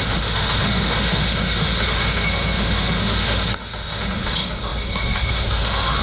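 Fishing boat's engine and hoisting gear running steadily, a dense mechanical drone as the loaded net is lifted aboard; the level drops briefly about three and a half seconds in, then recovers.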